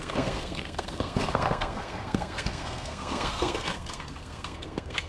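Wind rumbling on the microphone, with scattered knocks and clanks as a wet metal find is handled.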